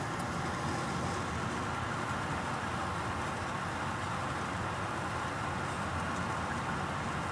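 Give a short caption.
Jet airliner cabin noise in flight: the engines and rushing air make a steady hum inside the passenger cabin.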